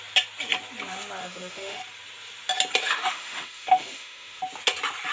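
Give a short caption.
A steel spoon stirring and turning pieces of cow feet in an aluminium pressure cooker.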